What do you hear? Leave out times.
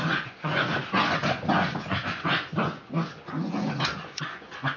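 Two small dogs play-fighting, growling as they wrestle.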